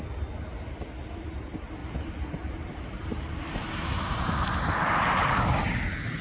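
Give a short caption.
A passing airliner's engines.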